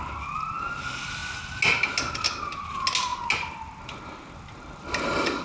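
Scattered metallic clicks and ticks of hand tools fitting and tightening bolts on a motorcycle's shift linkage, the sharpest click about two seconds in. A faint tone rises and then falls behind them over the first few seconds.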